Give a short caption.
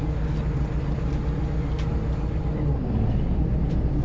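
Fishing boat's engine running with a steady low hum.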